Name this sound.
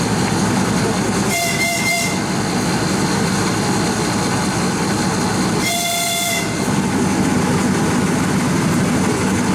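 diesel locomotive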